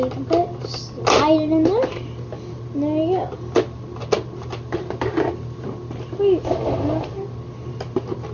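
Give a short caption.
Plastic clicks and clatter from a Nerf blaster being handled.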